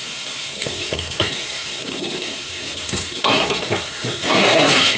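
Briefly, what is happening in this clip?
Mustard seeds and chana dal frying in sesame oil in an aluminium kadai for a tempering.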